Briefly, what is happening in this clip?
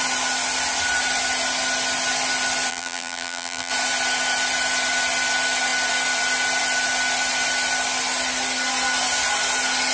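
Handheld hair dryer running steadily, a rush of air with a low hum and a higher whine from its motor.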